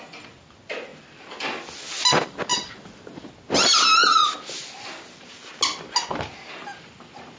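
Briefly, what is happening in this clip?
Squeaky rubber ball squeaking over and over as a Jack Russell terrier chews and bites it, in quick runs of wavering squeaks with short pauses between.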